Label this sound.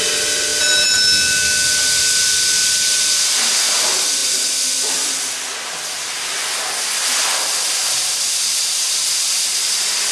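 percussion ensemble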